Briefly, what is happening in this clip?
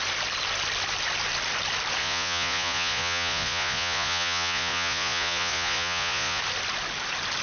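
A flowing brook: a steady, even rush of running water.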